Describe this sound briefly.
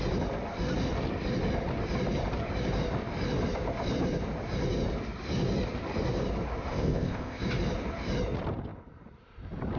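KiwiRail coal train wagons rolling directly over a camera lying between the rails.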